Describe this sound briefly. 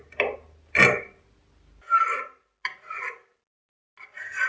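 Flat file scraping across the rim of a brass blowtorch burner tube held in a vise, about a dozen separate strokes at a steady pace.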